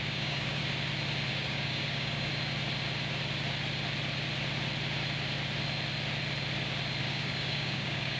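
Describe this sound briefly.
CP Class 1900 diesel-electric locomotive's engine idling steadily with the locomotive at a standstill, run up for testing after heavy maintenance. A thin, steady high whine sits over the low engine drone.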